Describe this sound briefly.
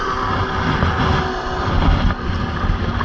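Canoe paddle strokes dipping and pulling through lake water.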